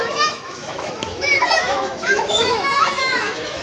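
Many children's voices chattering and calling out at once, overlapping.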